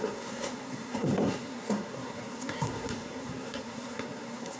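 A netbook being handled and set down on a wooden desk: scattered light knocks and clicks, the loudest about a second in, over a faint steady hum.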